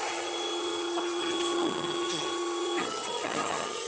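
Genie Z-45/25J articulating boom lift's motor running with a steady whine, which shifts to a different pitch about three seconds in.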